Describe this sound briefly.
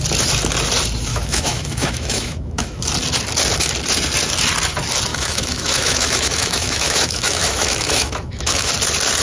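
Tissue paper and kraft paper rustling and crinkling by hand as a folded garment is wrapped and fitted into a paper envelope.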